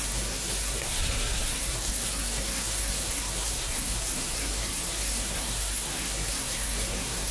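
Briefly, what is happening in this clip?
Steady background noise of the recording: a low electrical hum with a few steady low tones under an even hiss, with no distinct events.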